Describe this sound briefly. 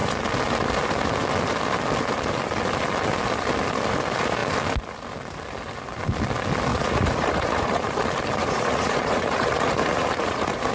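Heavy rain drumming on the tent fabric, heard from inside the tent as a dense, steady patter. Its loudness drops and jumps back abruptly several times.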